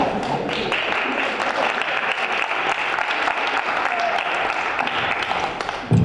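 Audience applauding, swelling about half a second in and holding steady, with a short low thump near the end as it dies away.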